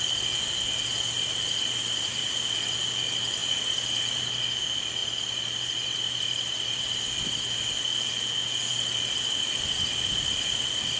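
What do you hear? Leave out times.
Chorus of night insects, crickets, trilling steadily in a continuous high-pitched drone, with a faint low hum underneath.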